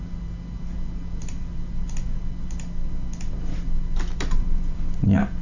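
Computer keyboard being typed on: a handful of separate, irregularly spaced key clicks over a faint steady low hum.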